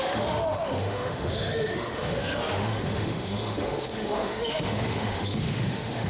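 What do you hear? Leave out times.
Basketball bouncing on a hardwood gym floor, with indistinct voices echoing around the large hall.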